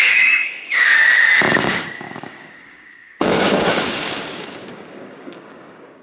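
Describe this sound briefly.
Goliath 84-shot barrage firework cake firing.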